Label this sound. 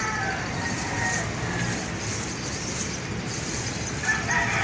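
rooster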